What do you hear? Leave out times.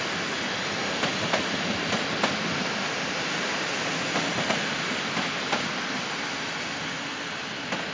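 Passenger coaches of a departing train rolling past slowly, their wheels clicking over rail joints in irregular clusters over a steady rumble.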